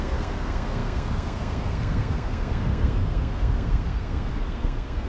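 Wind rumbling on the microphone of a boat under way, with water rushing along the hull: a steady noise, strongest and gustiest in the low end, with no distinct engine tone.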